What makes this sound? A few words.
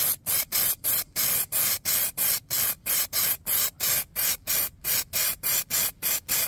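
spray can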